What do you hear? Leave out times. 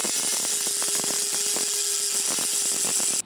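Angle grinder with a red abrasive polishing disc working across a knife blade: a steady motor whine under a harsh, scraping hiss of the disc on the metal.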